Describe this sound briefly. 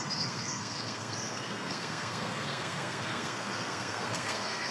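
Outdoor ambience.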